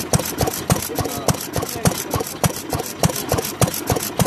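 Old Best single-cylinder stationary kerosene engine running steadily, its exposed valve gear and combustion giving an even, rapid clacking of about four beats a second.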